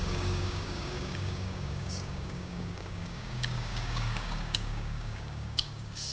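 A man chewing a mouthful of fish and rice close to the microphone, with a few sharp wet mouth clicks and a short smacking hiss near the end.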